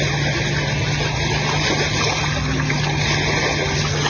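A steady engine drone with a constant low hum under an even rushing noise, unchanging throughout.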